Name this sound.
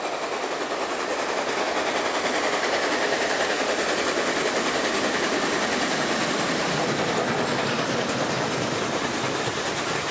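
steam locomotive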